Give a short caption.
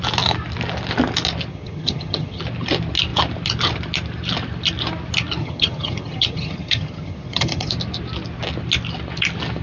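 Cooked crab shell cracking and crunching as a whole crab is bitten and broken apart by hand, with chewing: many sharp, irregular cracks and clicks.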